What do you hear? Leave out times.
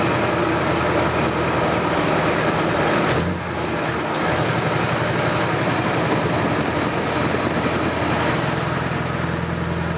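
Scania 580 V8 diesel truck engine running while the truck drives, heard from inside the cab. The engine note shifts in pitch several times.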